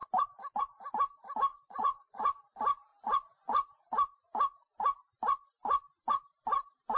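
White-breasted waterhen (ruak-ruak) calling, a female's call used as a lure to draw in males: short harsh calls repeated quickly and evenly, about two a second.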